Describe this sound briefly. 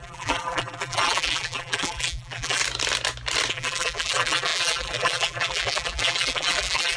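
A Vinylmation blind box being torn open by hand and its packaging crinkled.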